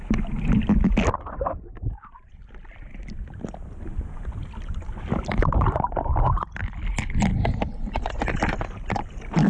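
Wind buffeting a small action camera's microphone over open water, with water sloshing against a boat and scattered short knocks and clicks.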